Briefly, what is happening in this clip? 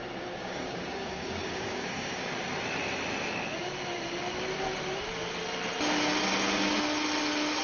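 Vitamix blender motor running, puréeing a thick jalapeño mayonnaise, its pitch creeping up as it spins faster.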